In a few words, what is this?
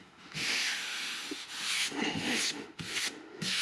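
rubbing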